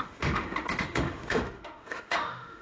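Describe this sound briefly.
Steel rear leaf spring bolt being wiggled and pulled out of its hanger by hand: irregular metal clicks, knocks and rattles, with a few brief high metallic rings.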